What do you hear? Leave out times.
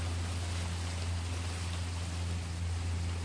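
A boat's motor running steadily, a low even hum, with water and wind noise over it.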